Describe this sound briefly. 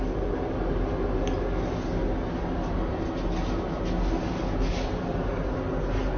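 Stir-frying in a large metal pan: a spatula scrapes and tosses pork and vegetables a few times over a steady low rumble.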